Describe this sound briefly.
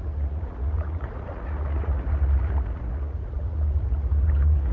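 Low, steady, muffled underwater rumble, water noise picked up by a camera in its waterproof housing, with a faint hiss above it.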